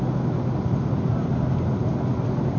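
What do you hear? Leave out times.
Steady low rumble of distant city traffic, with faint high ticks over it.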